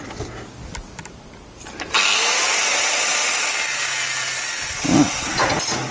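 Angle grinder trimming the end of a 10 mm steel rod clamped in a vise. After a few faint clicks, the grinder cuts into the steel about two seconds in with a loud, steady hiss, then tails off and stops about a second before the end.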